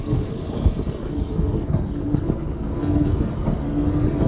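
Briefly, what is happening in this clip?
Triple Mercury Verado 350 outboards running under way, with the rush of water and wind against the moving hull.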